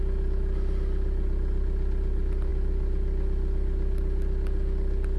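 An engine idling steadily: a constant low drone with a steady hum over it, and a few faint ticks near the end.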